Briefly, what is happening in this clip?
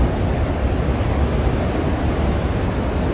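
Steady rushing noise of wind and sea on a ship's open deck.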